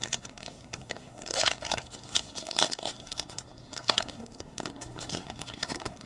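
A Topps Chrome trading-card pack's wrapper crinkling and tearing as it is opened by hand, in several short bursts of crackle.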